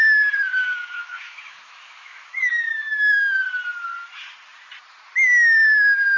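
Rhea (ñandú) calling: three long whistles about three seconds apart, each sliding down in pitch, over a faint steady hiss.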